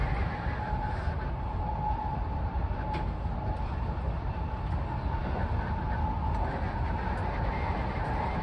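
Sotetsu 20000 series electric train running along the line, heard from inside the driver's cab: a steady rumble of wheels on rail with a steady whine over it and a few faint clicks.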